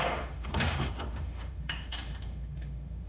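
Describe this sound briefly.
Metal clinks and clanks of a leg orthosis's metal stirrup and uprights being bent by hand in a steel bench vise and handled, over a steady low hum.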